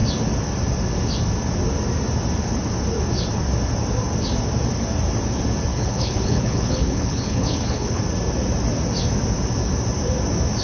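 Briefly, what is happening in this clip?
Insect chirping.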